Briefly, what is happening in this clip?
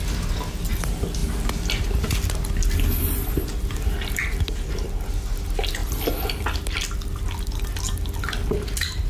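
Close-miked wet mouth sounds of licking and sucking a chocolate lollipop coated in whipped cream: many small, irregular wet clicks and smacks.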